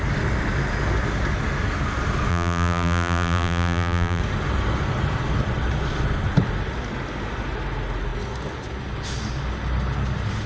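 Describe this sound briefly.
Steady low rumble of road traffic and the car's own engine and tyres, heard from inside the cabin in slow, crawling traffic with trucks close ahead.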